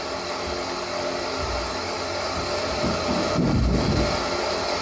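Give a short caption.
Steady whirring hum of an electric fan over room noise.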